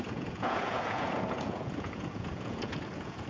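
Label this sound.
boat engine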